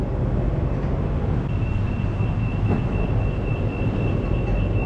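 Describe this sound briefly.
Interior of a Bangkok MRT Yellow Line monorail car pulling into a station.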